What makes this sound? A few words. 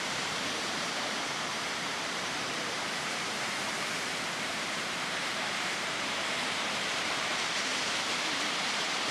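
ocean surf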